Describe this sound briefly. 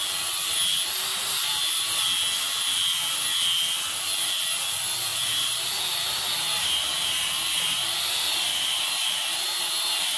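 Handheld electric sander running against a wooden door frame: a steady high motor whine over gritty sanding noise, its pitch wavering slightly as it is pressed and moved.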